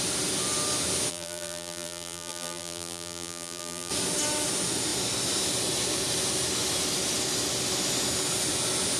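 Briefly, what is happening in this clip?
CNC wood router carving a hardwood block: the spindle runs with a loud, steady whine while the small tapered bit cuts the wood.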